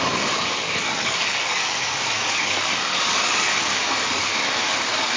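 Lionel 2025 postwar steam locomotive and its train running on O-gauge tubular track: a steady whirring hiss from the motor and wheels, with a faint low hum underneath.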